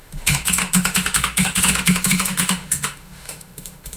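Fast typing on a computer keyboard, a quick run of keystrokes that stops about three seconds in.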